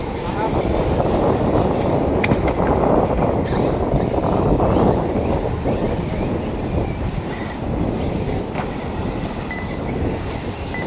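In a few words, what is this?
wind noise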